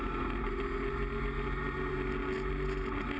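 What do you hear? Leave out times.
Datsun 260Z race car's 2.6-litre inline-six engine, heard from inside the cabin while lapping a circuit. The engine note rises and falls in pitch as the driver accelerates and lifts through the corners.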